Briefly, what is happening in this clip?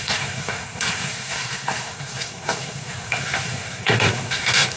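Wooden spatula clicking and tapping against a nonstick wok while seafood in a thick sauce is stirred.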